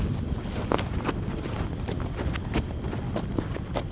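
An open wood fire of burning burrobrush, giving scattered, irregular sharp crackles over a steady low rush, with footsteps on dry ground close by.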